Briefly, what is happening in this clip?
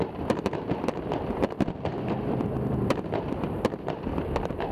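Fireworks display: aerial shells launching and bursting with sharp bangs scattered irregularly throughout, over a steady background murmur.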